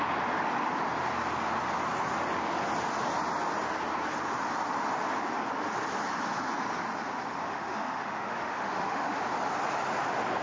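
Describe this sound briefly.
Steady freeway traffic noise: cars and semi-trucks passing on wet pavement, a continuous tyre hiss with a deeper rumble that grows and fades.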